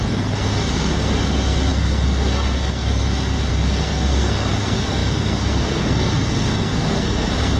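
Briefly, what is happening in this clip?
Tour boat under way: a steady low engine rumble that swells and eases, under the even rush of water churning in its wake.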